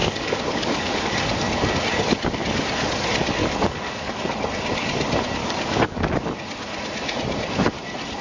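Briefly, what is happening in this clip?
Express passenger train running at speed, heard through an open coach window: wheels clattering over rail joints over a steady rushing of track and air noise, with a faint steady high whine.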